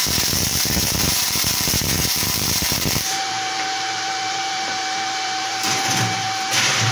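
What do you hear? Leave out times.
MIG/MAG welding arc on 3.3 mm steel.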